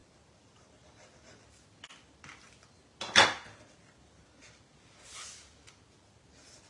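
Card-making handling on a craft table: a few light clicks, one sharp knock about three seconds in, and a soft swish of paper about two seconds later as a cardstock piece is put in place inside the card.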